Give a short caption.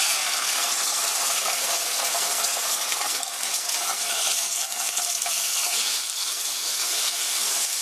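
Slabs of tofu frying in hot oil in a stainless steel pan.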